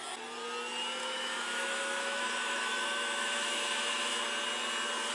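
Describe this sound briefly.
After a couple of clicks, a handheld heat gun starts up, its fan whine rising in pitch as it spins up.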